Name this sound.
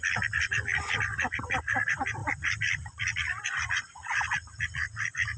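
duck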